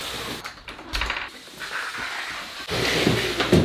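A large cardboard bike box being handled indoors: knocks and a door closing, then the box scraping and bumping as it is pushed across a wooden floor near the end.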